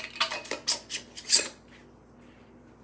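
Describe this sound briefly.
Metal lid being screwed onto a glass jar of cocoa powder.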